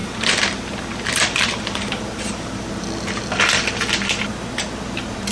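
Plastic tortilla bag crinkling and rustling in several short bursts as tortillas are pulled out of it, over a steady low hum.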